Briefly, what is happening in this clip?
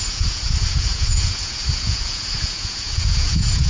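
Steady high-pitched chirring of crickets, with three brief, high, falling chirps from barn swallows flying overhead. Underneath is an irregular low rumble on the phone's microphone.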